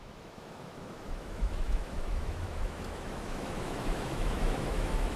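Ocean surf breaking and washing up onto a sandy beach, a steady hiss that fades in from silence and grows louder, with a low uneven rumble underneath.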